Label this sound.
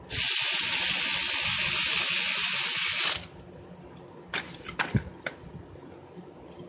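ratchet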